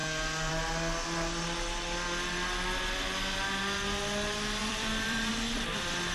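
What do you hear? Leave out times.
Suzuki Swift Sport race car's 1.6-litre four-cylinder engine pulling under hard acceleration, its note climbing steadily.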